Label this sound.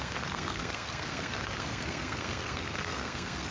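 rain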